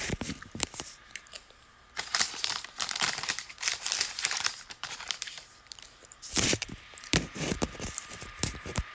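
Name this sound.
handling noise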